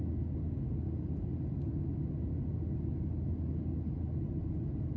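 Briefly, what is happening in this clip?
Steady engine and airflow rumble inside the cabin of a Boeing 737-800 climbing out after takeoff, from its CFM56-7B turbofans, with a faint steady high whine over it.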